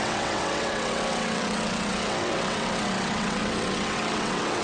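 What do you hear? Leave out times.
Off-road jeep's engine held at high revs under load as it climbs a steep, muddy hill, the note steady with a slight waver.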